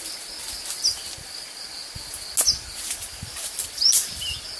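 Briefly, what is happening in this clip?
Outdoor forest ambience.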